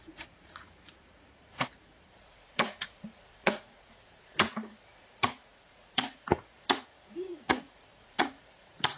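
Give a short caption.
A machete chopping into a green bamboo pole resting on a log.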